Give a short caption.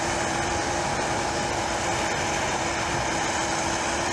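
Jet airliner engines running, a loud steady rush with a constant hum.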